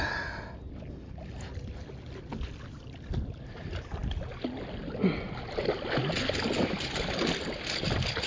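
Water splashing and sloshing against a small boat, with wind noise on the microphone. The splashing grows busier and louder from about five seconds in.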